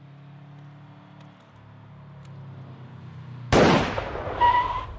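A car engine running with a low steady hum. About two-thirds of the way in, a single loud handgun shot cracks out, and a second loud burst with a short high tone follows about a second later.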